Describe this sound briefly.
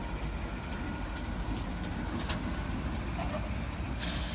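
NR class diesel-electric locomotives rolling slowly past at close range: a steady low engine rumble with scattered sharp clicks from the wheels on the rail.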